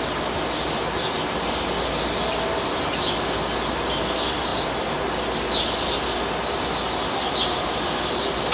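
A few short, high bird chirps spaced seconds apart over a steady background of outdoor ambient noise.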